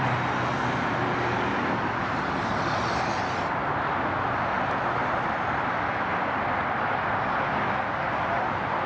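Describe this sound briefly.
Motorcycle ridden at motorway speed: steady rushing wind and road noise over the mic, with the engine's hum underneath.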